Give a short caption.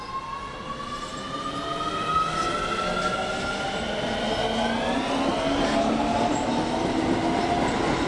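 Keio 7000 series electric train pulling away.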